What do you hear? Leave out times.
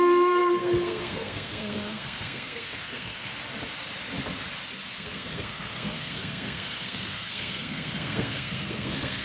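LMS Princess Coronation class steam locomotive 46233 Duchess of Sutherland hissing steadily as steam blows from its open cylinder drain cocks.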